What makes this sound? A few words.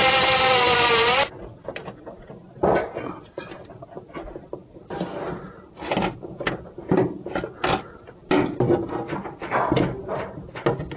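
cordless drill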